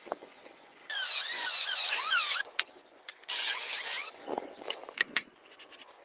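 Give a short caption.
Workshop sounds of a PVC part being worked.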